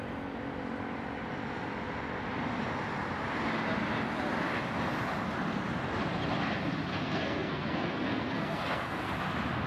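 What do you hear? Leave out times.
Boeing 737 airliner's CFM56 turbofan engines during landing: a steady jet whine with humming tones as it comes in, growing into a louder, broader rush as it passes close along the runway.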